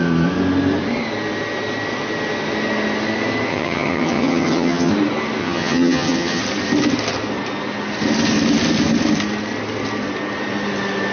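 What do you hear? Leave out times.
Vacuum cleaner running on a rug.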